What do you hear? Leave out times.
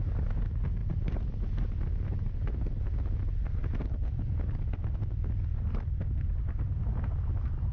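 Heavy wind buffeting the microphone of a touring motorcycle riding at road speed, over a steady low rumble that does not let up.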